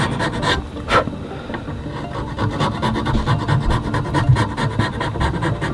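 Small Swiss-made Grobet half-round needle file, 00 cut, rasping back and forth in a groove on a knife handle, sinking the carved cut deeper. Two louder strokes come about a second in, then lighter, steady strokes.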